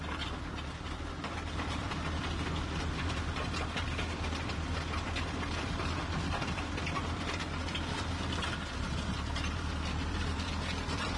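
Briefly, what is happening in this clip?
Backhoe loader's diesel engine running steadily as the machine drives forward, its front loader bucket edge dragged lightly over packed dirt, with scattered crackling and scraping of soil and small stones along the blade.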